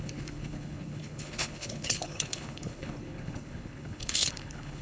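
Scattered metallic clinks and rattles of a scissor jack being handled and set down under the car, over a low steady hum.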